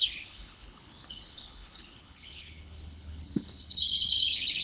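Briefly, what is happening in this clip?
Songbirds singing.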